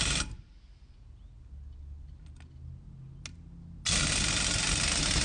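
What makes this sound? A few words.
impact wrench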